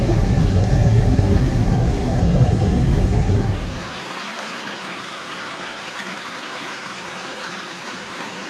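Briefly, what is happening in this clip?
Low, steady rumble of a Jeep Cherokee XJ driving, heard from inside the cab.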